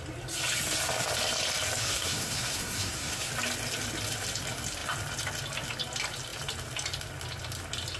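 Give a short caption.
Battered kangkong (water spinach) leaves deep-frying in hot oil: a dense sizzling hiss with crackles.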